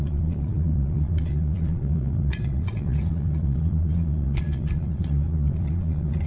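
Steady low background hum, with a few light metallic clicks and clinks as a 3 mm hex key turns a screw into a metal band heater's clamp fitting.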